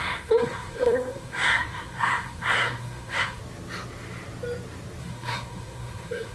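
A girl sobbing: a string of gasping breaths with short whimpers, coming quickly at first and thinning out in the second half.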